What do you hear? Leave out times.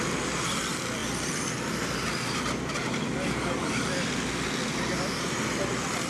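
Electric 1/10-scale RC dirt oval race cars with 17.5-turn brushless motors running laps, their motors whining up and down again and again as the cars pass and accelerate, over a constant noise with voices in the background.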